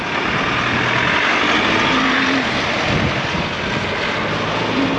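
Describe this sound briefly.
Dual-cab 4WD ute driving past on a sandy dirt track and pulling away.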